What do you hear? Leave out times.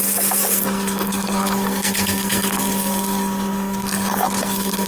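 Tap water running into a kitchen sink while a sponge scrubs the sink's surface, over a steady low hum.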